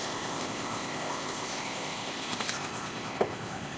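Steady low background hum with a few faint ticks and a soft knock about three and a half seconds in.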